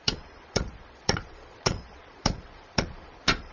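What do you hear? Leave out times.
Carpenter's hammer driving nails into wooden planks.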